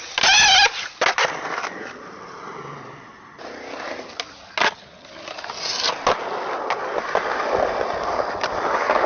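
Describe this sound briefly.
Skateboard riding on concrete.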